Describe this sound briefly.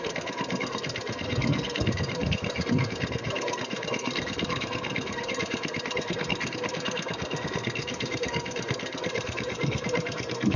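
Small fishing boat's engine running steadily as the boat moves through the water.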